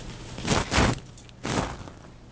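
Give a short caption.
Handling and movement noise in a classroom.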